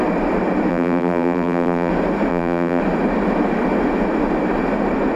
Nelson Dewey State Park - Evening chirps and trains
recorded at cart-in campsite D on my Olympus LS-10S
Cassville, WI, USA, 29 September, 19:29